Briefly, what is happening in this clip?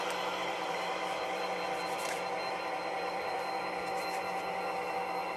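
HO scale model freight train running on the layout: a steady mechanical hum with several held tones and a few light clicks.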